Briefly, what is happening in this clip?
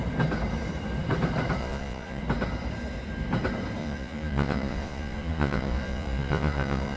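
Freight train of container and box wagons rolling past at speed.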